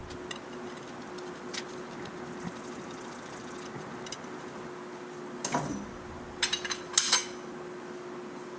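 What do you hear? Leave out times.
Hand-threading steel tube ends with a tap and T-handle wrench: metal clinks, scrapes and scattered clicks.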